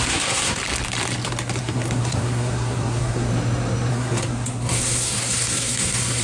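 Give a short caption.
Sliced onions sizzling in a stainless steel frying pan, with a spatula scraping and stirring through the pan, later through tomato sauce.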